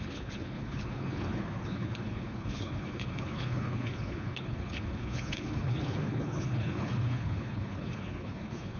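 A steady low background rumble, with faint scattered clicks and ticks from fingers handling a treble hook and fishing line threaded through a piece of banana bait.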